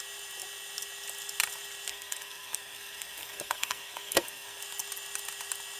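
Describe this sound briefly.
Handheld rotary tool with a small cutoff wheel cutting into a plastic radio housing.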